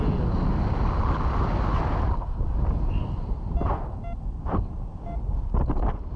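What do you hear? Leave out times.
Airflow from paraglider flight buffeting the camera microphone: a loud, continuous low rumble that swells and drops in irregular gusts.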